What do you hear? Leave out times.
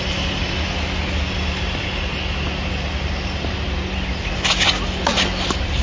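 Tennis ball on a clay court.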